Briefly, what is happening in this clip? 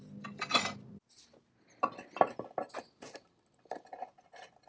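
Small steel parts of a Foley saw filer being taken apart by hand.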